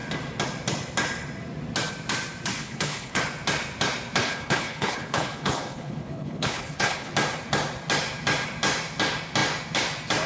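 Hand hammer striking a glowing pattern-weld bar stack on a steel anvil, forge welding the bars together. The blows come about three a second with a ringing note, and break off twice briefly.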